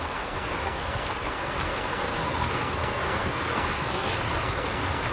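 Two Piko class 189 model electric locomotives hauling a heavy train of loaded freight wagons along the track: a steady rumble of motors and wheels rolling on the rails, a little louder in the middle as the train comes close.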